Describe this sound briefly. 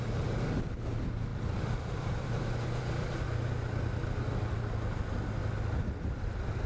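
Honda Rebel 500's parallel-twin engine running steadily while riding, with road noise and its pitch shifting slightly with the throttle.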